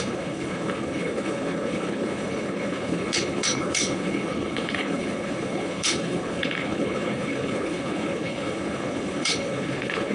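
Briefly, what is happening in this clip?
Hammer striking a hand-held chisel as it cuts decorative lines into a hot mild-steel bottle opener on the anvil.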